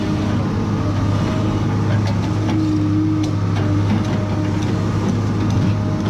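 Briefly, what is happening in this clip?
Caterpillar M318C wheeled excavator's diesel engine running steadily under load as the boom and bucket dig into a pile of soil.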